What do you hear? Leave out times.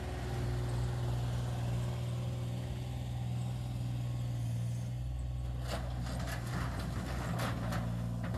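New Holland LS140 skid steer loader's engine running steadily under load.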